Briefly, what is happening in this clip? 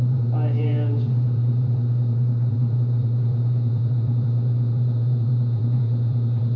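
Steady low electric-motor hum, one unchanging pitch throughout, from the belt-driven poultry-processing machine running in the barn.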